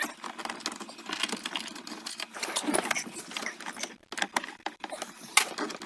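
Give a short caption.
Irregular clicks, rattles and scrapes of hard plastic dash parts being handled, as the heater-control unit is fed back into the dash and its position checked.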